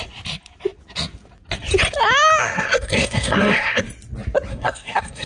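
Shih Tzu vocalising close up in an excited fit: one long whine that rises and falls about one and a half seconds in, then a few short yips about four and a half seconds in, with noisy huffing between.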